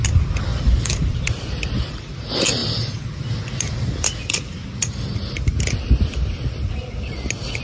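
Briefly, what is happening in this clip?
Firefly V2 balisong trainer being flipped: its handles and blade clicking and clacking together in a string of short, sharp metallic clicks at irregular intervals.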